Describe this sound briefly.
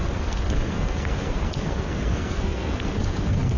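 Forest rain falling steadily, with scattered drop ticks.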